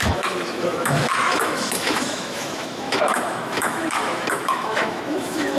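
Table tennis rally: the ball clicking back and forth off paddles and the table in a quick, irregular run of sharp ticks.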